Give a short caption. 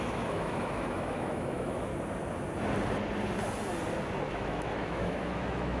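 A large vehicle's engine idling steadily, with the indistinct talk of several people over it.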